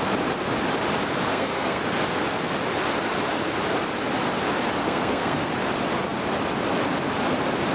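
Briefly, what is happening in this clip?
Steady rushing wind noise on the onboard camera of a Bixler FPV plane in flight.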